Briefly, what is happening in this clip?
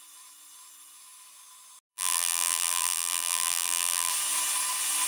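Homemade surface grinder's wheel grinding the underside of a cast iron lathe carriage gib: a steady, high-pitched grinding hiss.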